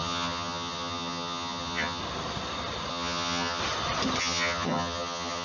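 Metal spoon stirring thick honey in a small stainless-steel saucepan over a gas flame: a few sharp clinks of spoon on pan, the loudest a little past halfway, over a steady low hiss.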